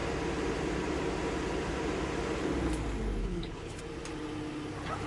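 Log loader's engine running under load, its pitch dipping about two and a half seconds in and rising again near the end, with a few sharp clicks.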